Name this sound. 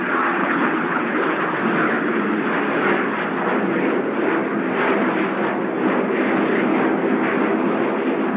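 engine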